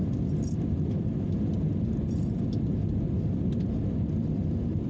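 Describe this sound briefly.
Airliner noise during takeoff: a steady, loud, low rumble of engines and rushing air that holds an even level throughout.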